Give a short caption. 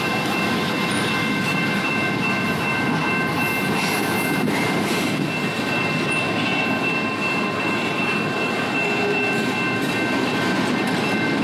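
Freight train cars rolling past close by.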